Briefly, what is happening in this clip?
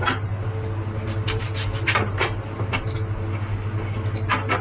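Irregular metallic clinks and knocks, as of metal parts and tools being handled, over a steady low hum.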